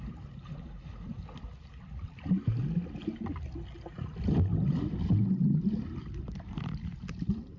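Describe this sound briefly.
Muffled underwater sound of a swimming pool heard through a submerged camera: low gurgling and bubbling as a child swims past.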